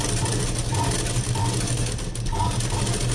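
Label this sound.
sewing machine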